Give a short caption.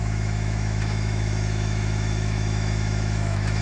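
Kubota BX1860 compact tractor's three-cylinder diesel engine running at a steady speed as the tractor drives about.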